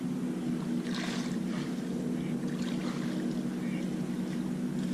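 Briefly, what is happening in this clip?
A motorboat engine droning steadily across the water.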